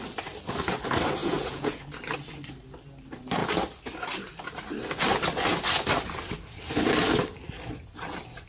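Brown paper bag crinkling and scratching as live blue crabs crawl and claw inside it: irregular rustles, with louder crinkles about three and a half seconds in and again about six and a half seconds in.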